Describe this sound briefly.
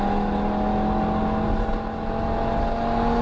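Sports car engine heard from inside the cabin, accelerating hard at motorway speed.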